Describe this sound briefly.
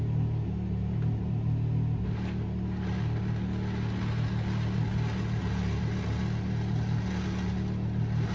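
Side-by-side UTV engine running at a steady idle.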